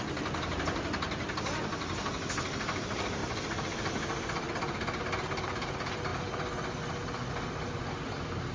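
An engine idling steadily, with a fast, even ticking running through it.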